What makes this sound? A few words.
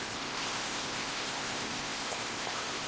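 rain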